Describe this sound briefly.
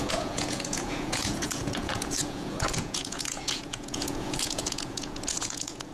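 Foil wrapper of a 1992 Donruss baseball card pack crinkling and tearing as it is ripped open by hand.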